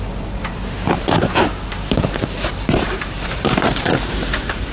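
Footsteps crunching on icy, gravelly snow: a string of short, uneven crunches as someone walks along.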